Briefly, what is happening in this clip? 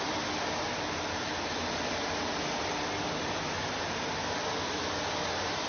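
Road-rail tunnel cleaning vehicle at work: its machinery and high-pressure water cleaning system running in a steady, loud noise of rushing spray over a low hum, with a faint steady whine.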